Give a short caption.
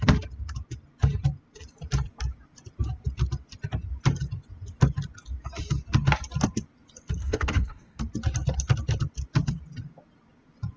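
Typing on a computer keyboard: quick runs of keystroke clicks in bursts, with short pauses between them.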